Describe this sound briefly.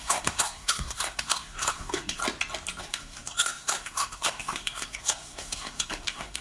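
Chewing and biting into a whole cooked octopus coated in chili oil, with many short mouth clicks in quick succession.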